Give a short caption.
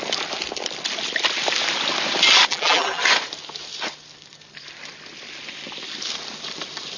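Water thrown by the scoopful onto a slanted wooden gold-washing board, splashing and washing sand and pebbles down it, with the stones clinking and rattling.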